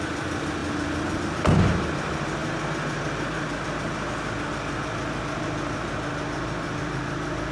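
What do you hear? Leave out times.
Steady idle of a 2.0-litre turbo-diesel SUV engine.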